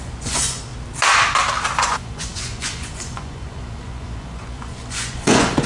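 Sharp plastic clacks and rattles from a 3D-printed PETG fishing bobber being handled and stressed, with the loudest clack a little over a second in and another near the end.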